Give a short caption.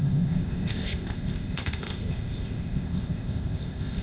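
A motor vehicle's engine drones steadily, its pitch rising and falling as it moves.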